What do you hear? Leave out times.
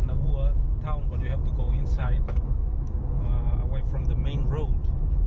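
Steady low rumble of a Subaru car's engine and tyres, heard from inside the cabin while driving, with people talking over it.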